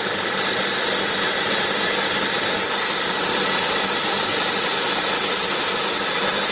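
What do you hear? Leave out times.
Homemade turbocharger-based turbojet engine running steadily on waste motor oil.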